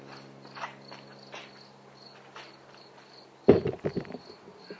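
Crickets chirping in a steady, pulsing high trill over a low steady hum. A short burst of knocks and rattles comes about three and a half seconds in.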